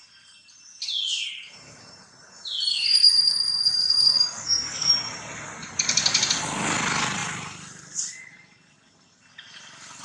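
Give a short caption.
A motorbike passes on the road.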